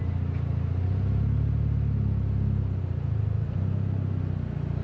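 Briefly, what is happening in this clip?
Mitsubishi Lancer Evolution's turbocharged four-cylinder engine running at low revs while the car is driven slowly and parked in a garage. Its pitch rises and falls a little as it moves.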